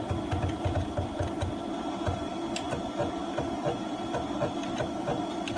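A CNC-converted X2 mini mill's axis drive motors and leadscrews moving the table back and forth during a backlash-compensation test. It is a steady mechanical hum with faint ticks and irregular low thumps several times a second, most frequent in the first two seconds.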